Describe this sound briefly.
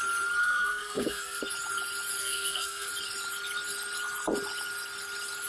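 Angle grinder with a sanding pad running steadily on wet cured epoxy resin, a steady motor whine over the hiss of the pad rubbing the surface.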